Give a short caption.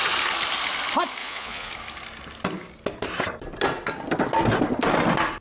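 A handheld grinder's disc winds down after the cut.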